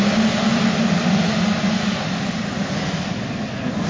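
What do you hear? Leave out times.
Enduro dirt bike engines running and revving as riders pass.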